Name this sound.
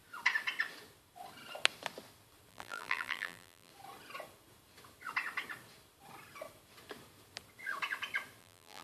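turkey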